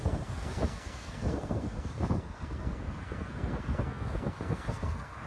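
Strong gusty wind buffeting the phone's microphone in uneven low rumbles, over a steady rushing noise.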